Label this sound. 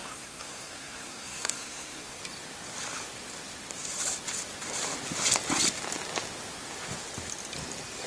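snow rustling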